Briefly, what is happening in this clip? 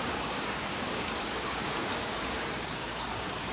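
Heavy rain pouring down on a moored sailboat, falling on its deck, canvas and clear vinyl enclosure.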